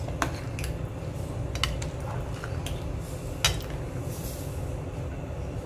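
A perforated metal spoon stirs thick curry gravy in a pot, clinking against the pot about six times, with the loudest clink a little past the middle. Under it runs a steady low rumble from the stove.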